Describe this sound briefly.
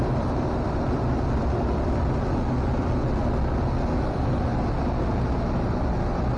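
Steady loud drone of grain-elevator machinery while shelled corn pours from a hopper-bottom grain trailer through the receiving-pit grate during unloading.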